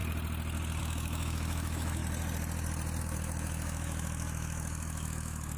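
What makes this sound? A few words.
tractor engine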